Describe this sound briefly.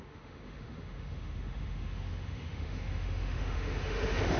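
Passenger train passing close by behind a CRRC QSY diesel-electric locomotive, whose engine is very quiet.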